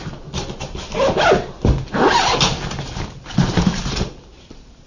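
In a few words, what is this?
zipper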